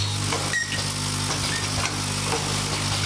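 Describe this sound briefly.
Automatic pin-button making machine running: a steady mechanical hum.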